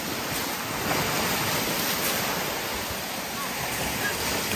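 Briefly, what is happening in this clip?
Sea surf breaking and washing against shoreline rocks, a steady rushing wash with a deep rumble, with wind buffeting the microphone.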